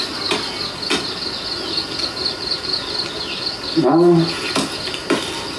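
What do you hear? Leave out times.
Insects chirring in a steady high-pitched drone.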